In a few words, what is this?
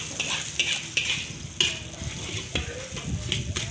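frying wok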